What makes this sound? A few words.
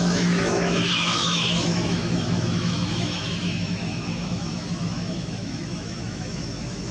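engine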